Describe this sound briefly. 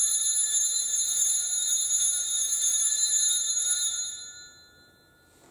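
Altar bells (sanctus bells) ringing for the elevation of the chalice after the consecration.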